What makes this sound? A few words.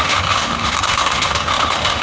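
garbage truck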